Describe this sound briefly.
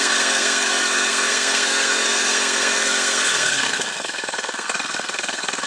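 Small gas engine of a portable capstan winch running steadily at speed while its drum hauls a log up onto the trailer by rope.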